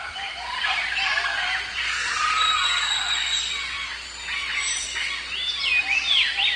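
Many birds calling and singing at once, a dense chorus of short whistled and gliding notes, over a faint steady low hum.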